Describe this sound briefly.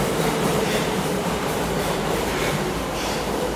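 5050 series subway train pulling into an underground station.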